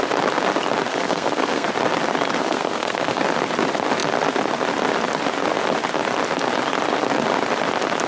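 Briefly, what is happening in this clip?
Torrential rain, about 80 mm an hour, pouring down steadily: a dense patter of drops over an even hiss.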